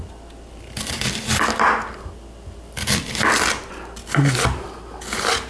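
Stainless steel knife slicing through onion: about four unhurried strokes, each a short rasping cut that ends in a sharp click.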